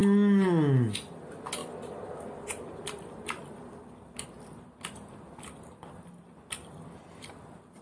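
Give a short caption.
Eating cooked snails: small sharp clicks of shells and a toothpick prising out the meat, shells dropped into a ceramic bowl, and chewing.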